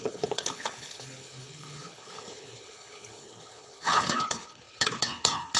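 A metal spoon clicks and scrapes against a cooking pot over a light sizzle of chicken frying in oil. About four seconds in comes a loud rush as boiled moringa buds are tipped into the pot from a dish, followed by several sharp metal clinks with a short ring.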